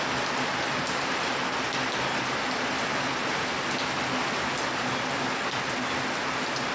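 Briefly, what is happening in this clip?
Steady rain falling, with scattered individual drops ticking sharply on a nearby surface.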